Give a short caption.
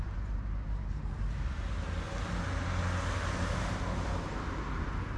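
A car passing along the road.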